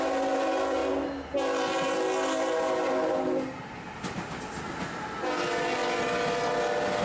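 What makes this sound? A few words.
train horn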